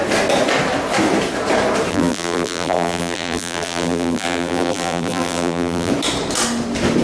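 Sheepadoodle puppies scampering and play-wrestling on a tiled floor: a busy, irregular clatter of claws clicking and scraping on tile, with small knocks.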